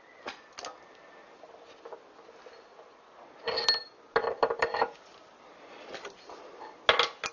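Light metal clinks and scrapes in three short clusters, as a steel square is set against a power hacksaw blade resting on steel square tube to line up the cut.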